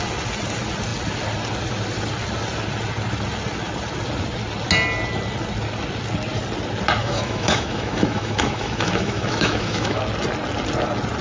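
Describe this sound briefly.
Metal spoon clinking and scraping against a cooking pot in irregular strikes, some of them ringing.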